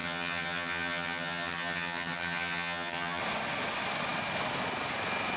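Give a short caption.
Eurocopter EC135 twin-turbine helicopter running on the ground with its rotors turning: a steady turbine whine over rotor and engine noise.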